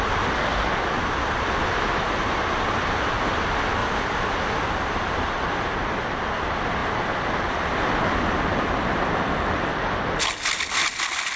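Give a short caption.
Loud, steady rushing of air and machine noise picked up by the camera on a model motor glider as it runs fast across grass.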